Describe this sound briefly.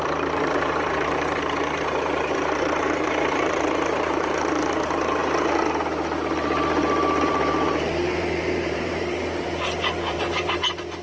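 Kubota KX121-3 mini excavator's diesel engine running steadily, with a knocking diesel clatter.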